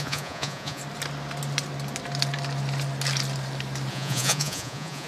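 Pistachio clusters being snapped off a tree by hand and dropped into a cloth bag: scattered small clicks and leaf rustles. Under them runs a steady low hum that breaks off briefly near the end.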